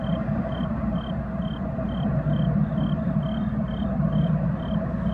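Crickets chirping steadily, about two short high chirps a second, over the steady low rumble of an approaching diesel locomotive.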